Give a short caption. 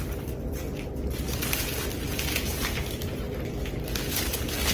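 Crinkling and rustling with small irregular clicks as artificial flowers are handled and arranged.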